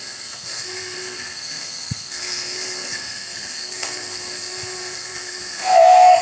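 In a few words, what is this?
steam locomotive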